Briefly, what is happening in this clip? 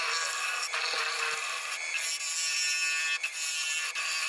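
Carbide turning tool scraping across the face of a spinning disc of very hard Scottish elm on a wood lathe, a steady shrill hiss of cutting. A few faint whistling tones slide down in pitch now and then.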